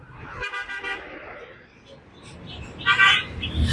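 Vehicle horns honking on a road with passing traffic: a couple of short toots about a second in and a louder one near the end, over a low rumble of traffic that grows at the end.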